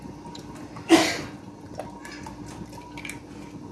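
A slotted metal spatula stirring water with a little oil in a stainless steel pot. One short loud noise comes about a second in, over a steady low hum.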